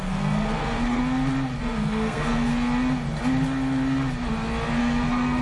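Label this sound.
race car engine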